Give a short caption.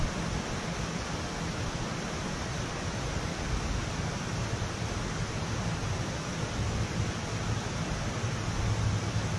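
Steady rush of water pouring through a dam's spillway gates, an even, unbroken noise with a faint low hum underneath.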